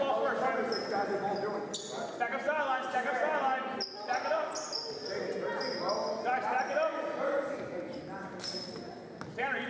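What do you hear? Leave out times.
A youth basketball game on a hardwood gym floor: the ball bouncing and players' shoes squeaking, with spectators' and players' voices echoing in the hall.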